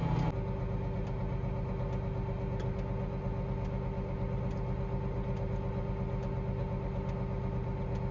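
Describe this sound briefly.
Case IH Magnum 7230 tractor's six-cylinder diesel running steadily, heard from inside the cab while it pulls a silage wagon in the field.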